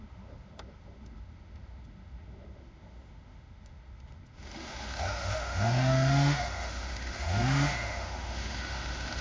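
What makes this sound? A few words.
chainsaw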